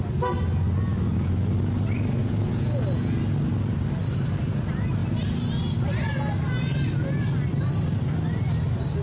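A steady low rumble like a running motor, with high, wavering calls over it about five to seven seconds in.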